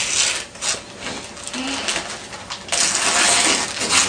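Gift wrapping paper rustling and crinkling as a present is unwrapped, in two spells: a short one at the start and a longer one about three seconds in.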